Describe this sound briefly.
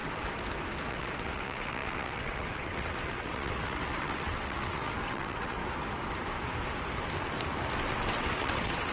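Steady rain falling, an even hiss with scattered sharper drop ticks.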